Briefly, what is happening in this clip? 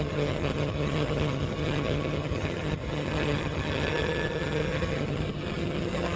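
Honda CR125 two-stroke single-cylinder shifter kart engine at racing speed, revving up through the gears: the pitch climbs, drops at each upshift, and climbs again. Three runs of upshifts, with the engine backed off and lower between them, over steady wind rush.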